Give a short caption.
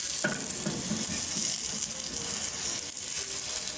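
Food frying in a pan of hot oil: a steady sizzling hiss, with a few clicks and scrapes of a knife turning the pieces.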